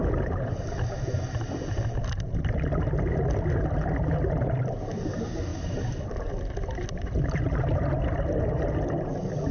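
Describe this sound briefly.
Muffled underwater rumble of moving water.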